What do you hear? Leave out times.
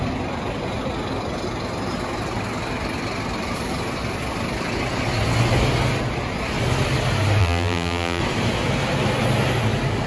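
City bus engine and tyre noise as a single-deck bus passes close and pulls away, over steady traffic noise.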